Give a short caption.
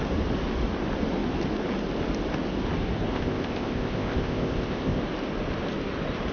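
Steady roar of rushing river water from Bracebridge Falls, an even rush with a low rumble that hardly changes in level.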